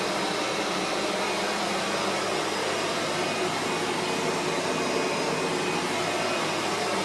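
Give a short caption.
Kirby G3 upright vacuum running steadily, driving its buffing head over freshly waxed laminate flooring to buff off the wax.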